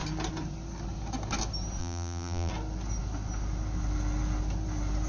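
JCB 3DX backhoe loader running steadily as its backhoe bucket digs into soil, with scraping and clatter of earth and stones, sharpest about half a second and a second in.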